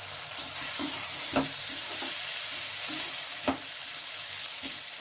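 Green peas and onions sizzling in hot oil in a metal kadhai while a perforated metal ladle stirs them, the ladle knocking sharply against the pan twice.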